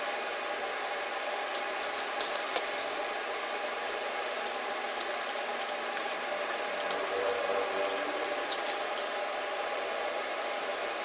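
Scattered light metallic clicks and taps as a thin steel rod is handled and fitted against the steel legs of a wheel-rim grill stand, over a steady background hiss.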